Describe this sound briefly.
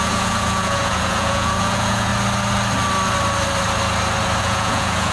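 Heavy diesel engine running steadily, with a higher whine that wavers in pitch over its drone.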